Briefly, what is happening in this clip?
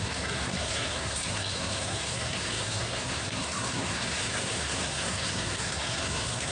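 Egg-coated tofu cubes sizzling in hot oil in a wok, with a few clicks and scrapes of a plastic spatula against the pan as the pieces are turned.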